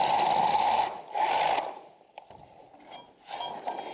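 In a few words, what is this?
rotary hammer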